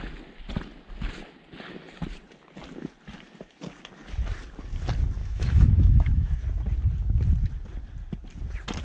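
Footsteps of a hiker crunching on a rocky, stony trail, irregular steps on loose stones. About halfway through, a loud low rumble of wind on the microphone joins in.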